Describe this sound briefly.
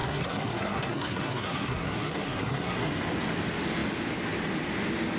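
A convoy of English Electric diesel locomotives (Class 40, Class 20 and a Class 37 at the rear) runs past at speed: engines running, wheels on the rails, with a few steady high tones over the engine noise.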